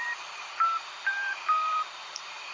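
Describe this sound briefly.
Payphone touch-tone keypad being dialled.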